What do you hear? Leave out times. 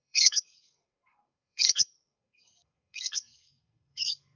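Caged long-tailed shrike (cendet) singing a fast, varied chatter of short high notes, with a few brief pauses.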